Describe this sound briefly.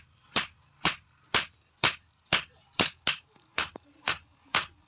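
Hand hammer striking red-hot steel on an anvil, forging a spear blade.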